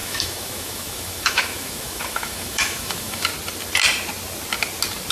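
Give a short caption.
Plastic Lego bricks clicking and tapping against each other and a tile floor as they are picked up and fitted together, in scattered clicks.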